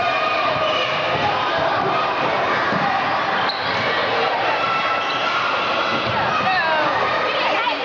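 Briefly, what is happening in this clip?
A basketball bouncing on a hardwood gym floor as it is dribbled, with steady chatter and calling from many spectators throughout.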